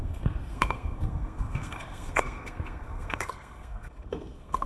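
Pickleball paddles striking a plastic ball in a rally: four sharp, ringing pocks roughly a second apart, with lighter knocks between them, over a low steady rumble.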